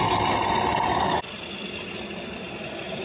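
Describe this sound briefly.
DCC sound of an OO-gauge model Class 37 diesel locomotive's English Electric engine running, mixed with the rumble of model coal hopper wagons rolling along the track.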